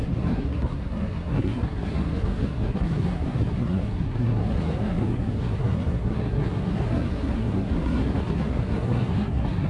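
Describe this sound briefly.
Steady road and wind noise of a car driving along a motorway: a low rumble with a fainter hiss above it.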